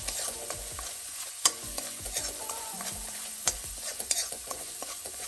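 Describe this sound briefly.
Steel ladle stirring thick tomato-and-spice masala frying in ghee in a metal kadai: a steady sizzle with frequent sharp clicks and scrapes of the ladle against the pan. The masala is fully fried and ready.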